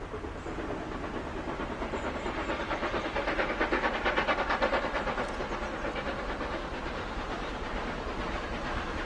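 Steam locomotive passing under steam, its exhaust beats coming in a quick, even rhythm that grows loudest about halfway through and then eases off.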